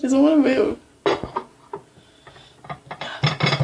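Dishes being handled: a sharp knock about a second in, a few light clinks, then a denser clatter near the end, as a gelatin aspic is worked loose from its mold. A short vocal sound comes first.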